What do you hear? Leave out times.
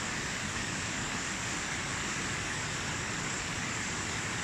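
Mountain stream cascading over mossy boulders in a rush of white water, a steady full rushing sound that doesn't vary.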